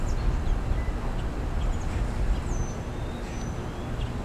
Soundscapes > Urban
Early morning on a coastal island residential street. Birdsong and insects, passing traffic, weed eater, yard work, 7:30AM.